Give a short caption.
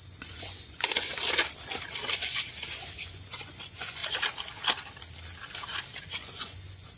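Hands rustling through dry leaf litter and a knife scraping the soil-caked stem base of a yellow Amanita mushroom as it is dug out.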